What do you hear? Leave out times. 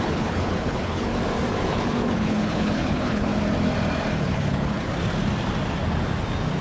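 Steady city road traffic: car and bus engines running and passing, with a low engine hum over a constant rumble.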